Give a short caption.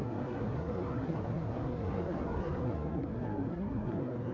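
Police car's engine and tyre noise heard from inside the cabin while driving fast, a steady loud drone with a faint tone slowly rising and falling over it.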